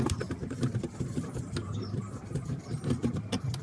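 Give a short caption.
Screwdriver unscrewing small screws from a stereo's circuit board in its plastic case: scattered light clicks and taps of the tool, screws and plastic, over a steady low background rumble.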